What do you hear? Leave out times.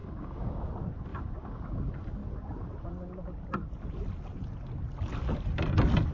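Water and wind noise around a small outrigger fishing boat at sea.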